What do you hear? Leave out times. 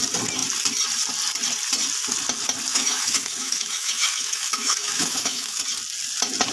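An egg sizzling in hot oil in a metal kadai while a flat metal spatula scrapes and chops it against the pan, breaking it into scrambled pieces.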